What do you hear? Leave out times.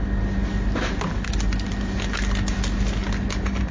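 Scattered light crinkles and clicks of plastic packaging being handled.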